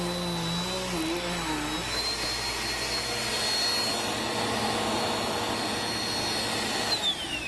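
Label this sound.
vacuum cleaner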